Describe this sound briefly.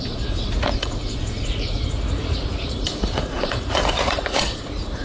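Gas blowback airsoft M4A1 CQBR rifle firing, each shot a sharp crack.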